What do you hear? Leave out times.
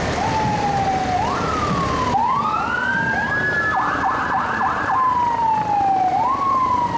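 Fire truck sirens.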